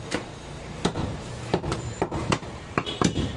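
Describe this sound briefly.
Butcher's cleaver chopping goat meat and bone on a wooden stump block.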